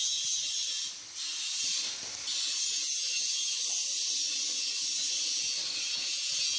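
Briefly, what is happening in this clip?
Motorised pandan-leaf cutting machine running.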